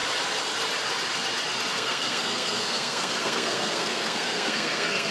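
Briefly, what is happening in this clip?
Bachmann Big Haulers large-scale toy train running along its track: a steady whir of the electric motor with the wheels rolling on the rails.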